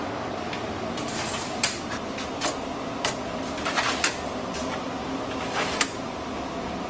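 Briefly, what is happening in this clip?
Commercial kitchen noise.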